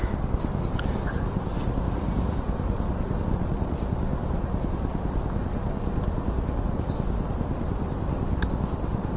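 Crickets chirping in a steady, fast, even pulse.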